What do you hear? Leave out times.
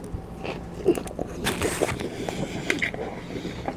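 A person biting into and chewing a beef patty sandwich on soft white bread with a pickle.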